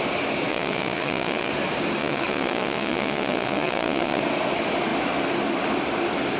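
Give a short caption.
Boeing 737 jet engines running at low taxi power: a steady rumble and hiss with a faint whine, holding the same level throughout.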